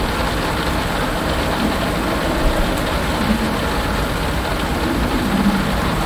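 Steady rain falling on a cockpit canopy, with a low rumble underneath and a few faint, short low tones.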